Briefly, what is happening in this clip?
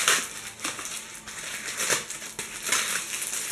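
Stocking packaging being opened and handled.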